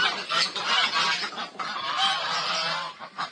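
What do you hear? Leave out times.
A crowd of domestic geese and ducks calling, with many overlapping honks and quacks.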